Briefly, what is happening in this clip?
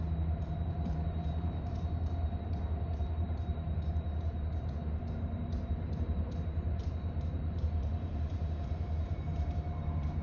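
Diesel locomotives running in a rail yard.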